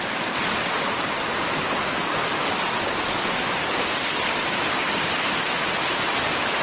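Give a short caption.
Rushing water of a fast, turbulent river, a steady even rush.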